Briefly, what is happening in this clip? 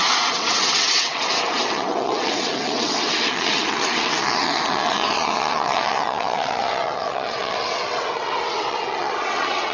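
Black Mamba model jet turbine on a Feibao Mirage F1 RC jet at high power through its takeoff roll and climb-out: a loud, steady jet roar with sweeping tones as the jet passes.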